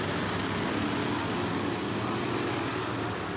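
A pack of dirt-track race cars running hard around the oval, their engines loud as the field passes close by, easing slightly near the end as the cars pull away.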